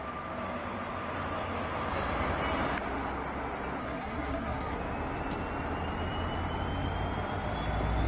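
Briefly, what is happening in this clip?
Israel Railways train at a station.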